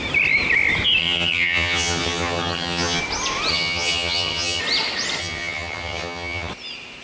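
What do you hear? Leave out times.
A squirrel in a tree chattering in alarm.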